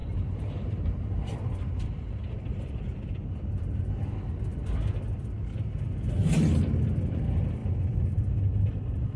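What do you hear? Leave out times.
Car engine running steadily with tyre and road noise, heard from inside the cabin of an older car while driving. A few sharp knocks cut through.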